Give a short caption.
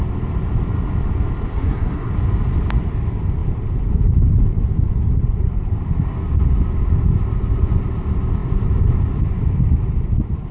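Motorcycle engine running as the bike is ridden along.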